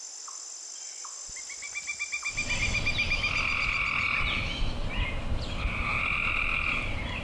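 A chorus of frogs calling: a high thin trill at first, joined by a lower pulsed trill, then louder repeated croaking calls about every two seconds. The chorus grows louder over the first few seconds.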